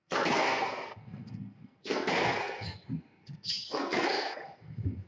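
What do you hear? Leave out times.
Squash rally: the ball cracks off the rackets and the court walls, each shot echoing around the court.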